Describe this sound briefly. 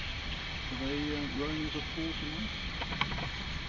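A steady low motor hum.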